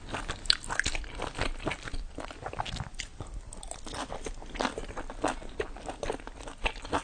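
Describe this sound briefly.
Close-miked eating: a person biting and chewing soft dumplings dipped in sauce, with many quick wet mouth clicks and smacks.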